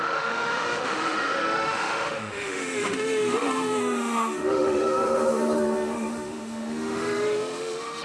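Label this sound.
race car engine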